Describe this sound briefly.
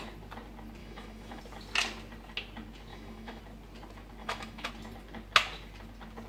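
Drip coffee maker with its glass carafe, giving scattered small ticks and clicks at uneven spacing, a few of them sharper and louder, over a faint steady hum.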